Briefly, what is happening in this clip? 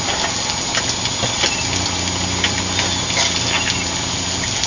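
Water running steadily from the hoses of a fish-cleaning table.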